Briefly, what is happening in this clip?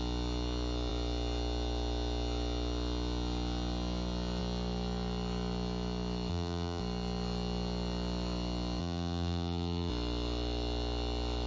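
A steady droning hum made of several held tones that slowly swell and fade against one another.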